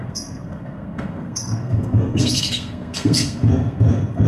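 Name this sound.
magpie-robin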